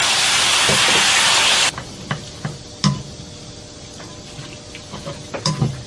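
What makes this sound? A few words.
frying pan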